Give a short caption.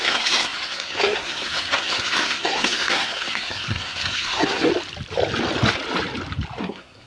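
Water splashing and sloshing from hands working in shallow water.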